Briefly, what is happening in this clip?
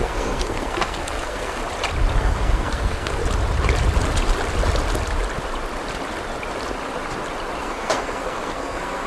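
Running water.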